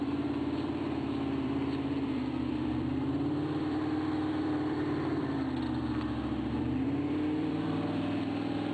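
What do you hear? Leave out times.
BMW V8 engine in a Mercedes G-class running hard under load as the truck churns through deep mud.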